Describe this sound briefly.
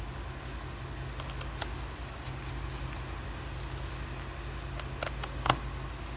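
Scattered small clicks and taps as a precision screwdriver and fingers work on the screws of a Samsung Galaxy A12's plastic midframe.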